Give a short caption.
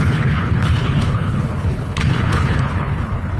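A basketball bouncing on the gym floor, as in a free-throw shooter's dribbles.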